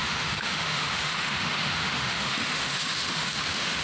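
A steady, even hiss with a few faint ticks.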